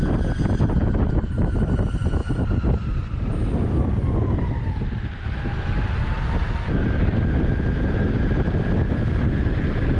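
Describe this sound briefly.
Electric skateboard's dual hub or belt motors whining under hard throttle on a hill climb, over a low rush of wind and wheel noise.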